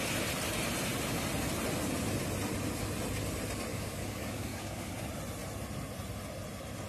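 Kartar 4000 combine harvester running steadily while cutting wheat. Its diesel engine and threshing machinery make a low hum, growing gradually fainter as the machine moves away.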